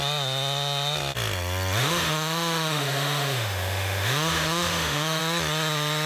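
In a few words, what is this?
chainsaw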